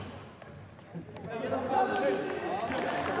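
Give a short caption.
Futsal ball being kicked and bouncing on a wooden sports-hall floor during play, with sharp knocks scattered through, mixed with players' voices calling out.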